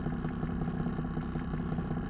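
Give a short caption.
The Cummins M11 inline-six diesel of a 1995 Freightliner FLD112 semi truck, idling steadily.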